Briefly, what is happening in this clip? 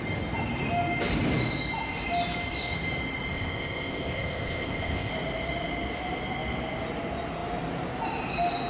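Keisei electric train at a station platform: a steady electric whine over a rumble.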